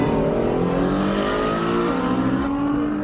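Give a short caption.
Twin-turbo Ford Mustang Shelby GT350's 5.2-litre V8 accelerating hard. Its note climbs in pitch several times and drops back between each climb, as in a run through the gears.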